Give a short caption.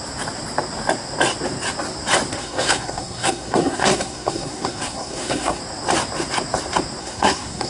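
Steady high-pitched insect chorus, with many irregular sharp clicks and knocks scattered throughout.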